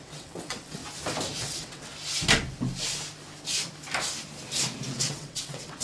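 Footsteps and shuffling of several children walking across a room and out through a doorway, with scattered knocks and a louder thump about two seconds in, over a steady low hum.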